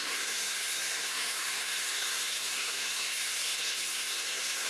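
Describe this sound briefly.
Homemade dowel-rounding machine running: a 1 hp high-speed WEG electric motor belt-driving a 40 mm shaft and cutter, shaving a cedar strip round as it is fed through. A steady high hiss of cutting with a faint hum underneath, unchanging throughout.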